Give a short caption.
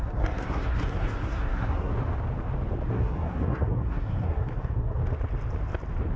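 Heavy wind buffeting the microphone of a camera riding along in a road bike race, a loud steady low rumble with rushing noise above it.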